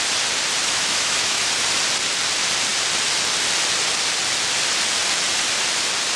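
Steady hiss of an AM aircraft-band software-defined radio receiver with no signal on the channel: open-squelch static between air traffic control transmissions.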